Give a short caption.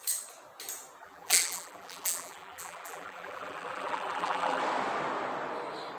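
Irregular metallic clinks and taps of a wrench working on a bicycle suspension fork's fittings.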